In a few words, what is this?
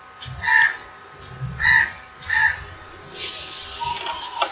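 bird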